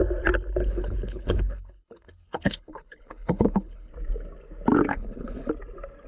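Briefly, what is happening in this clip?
Water sloshing and splashing with irregular knocks and thumps.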